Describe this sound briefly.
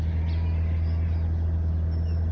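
A few short, high bird chirps over a steady low hum of outdoor background sound.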